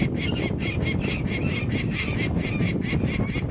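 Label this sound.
falcon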